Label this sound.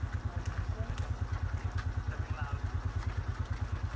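motorbike engine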